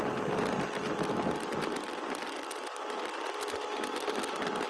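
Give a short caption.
Steady crackling rush of wind and water noise from a boat under way, with a faint steady engine tone underneath.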